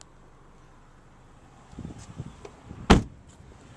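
Handling noise inside a car cabin: quiet at first, then small knocks and rustles, and one loud sharp thump about three seconds in.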